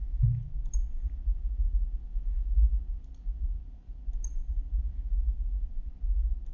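Computer mouse clicks: about five single clicks spaced irregularly a second or more apart, over a steady low hum.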